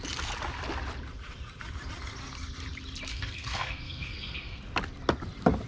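River water splashing and dribbling in uneven surges, with a few sharp knocks near the end.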